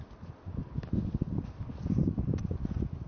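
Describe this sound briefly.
Wind buffeting the microphone.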